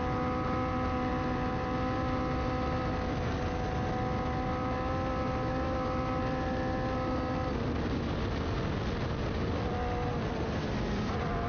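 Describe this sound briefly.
Race car engine heard from the open cockpit, pulling hard up a hillclimb: its pitch climbs.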